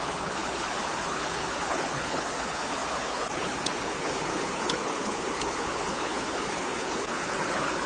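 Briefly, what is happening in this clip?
Steady rushing of a stream flowing over rocks, with a few faint clicks over it.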